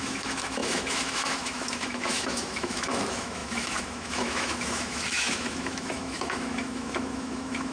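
Scattered light clicks and knocks of hands connecting a fuel line to the rear fuel tank of a microlight trike, with one brief rustle about halfway through, over a faint steady hum.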